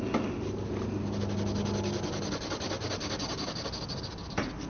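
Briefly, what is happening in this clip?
Graphite pencil shading on sketchbook paper: a steady, scratchy back-and-forth hatching. It comes in three stretches.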